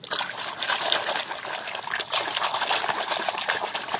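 A hand sloshing and splashing through a basin of thick muddy water while washing a small toy truck: a quick, continuous run of splashes and churning that starts just after the beginning.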